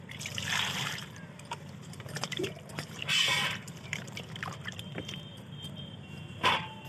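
Hands washing eggplants and tomatoes in a steel bowl of water: irregular splashing and sloshing with small knocks, the loudest splashes about half a second in, midway and near the end.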